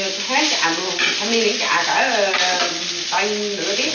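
Rice frying in a pan, sizzling as it is stirred and scraped with a utensil.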